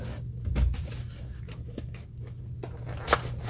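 Cardboard collector booster box being opened by hand, its lid and sleeve sliding apart: a soft thump about half a second in, then two sharp cardboard clicks near the end, over a low steady hum.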